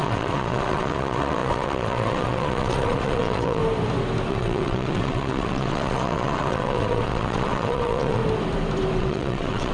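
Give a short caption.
John Deere 6230 Premium tractor's diesel engine running under load, heard from inside the cab, its turbocharger whistle falling in pitch each time the throttle eases off, several times over a steady engine drone. The turbo's variable-geometry control is switched off.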